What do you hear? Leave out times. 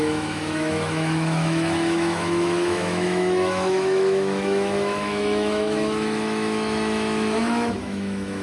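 1983 Honda CB1100F's JES-built inline-four on CR carburetors making a pull on a chassis dyno.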